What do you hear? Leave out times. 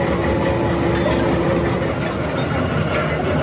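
Workshop machinery running with a steady drone and a couple of held tones.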